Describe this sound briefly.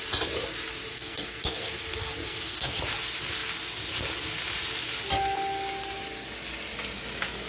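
Vegetables and tempeh sizzling as they are stir-fried in a wok: a steady frying hiss with frequent sharp clicks and scrapes of the spatula against the pan.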